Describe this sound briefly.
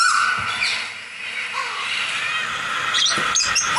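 Birds chirping and trilling in a continuous outdoor chorus.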